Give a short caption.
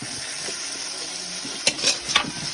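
Pork and gourd pieces sizzling in a steel wok while a metal utensil stirs them, scraping and clinking against the pan several times.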